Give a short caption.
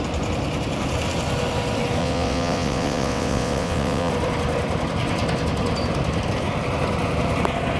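Portable steam engine driving a sawmill, running steadily with a constant mechanical noise and a faint steady whine.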